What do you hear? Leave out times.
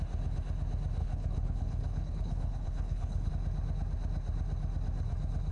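Yamaha V-Star 1300's V-twin engine idling steadily, a low, even pulsing rumble.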